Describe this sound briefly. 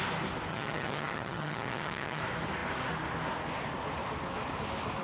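Jet airliner engines running, a loud steady rush of noise with a faint whine in it.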